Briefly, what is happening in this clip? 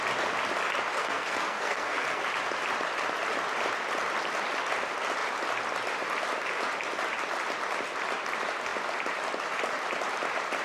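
A large audience applauding steadily, many hands clapping at once in a dense, even patter.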